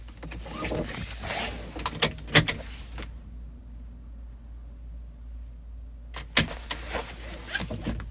Sound effects > Vehicles
Seat belt being buckled and unbuckled in a Jeep Wrangler Sahara.
interior, automobile, auto, car, metal, vehicle, seat-belt